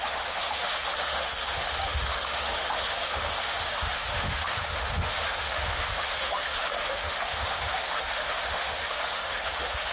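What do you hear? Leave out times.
Shallow creek flowing over a stony riffle: a steady rush of running water, with uneven low rumbling underneath.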